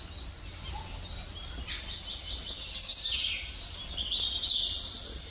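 Birds chirping and trilling, in rapid runs of short high notes with some gliding calls, over a steady low rumble.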